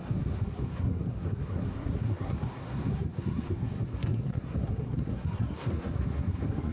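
Honda Cub 125's single-cylinder four-stroke engine running as the motorcycle rides along, with wind buffeting the microphone as a steady low rumble.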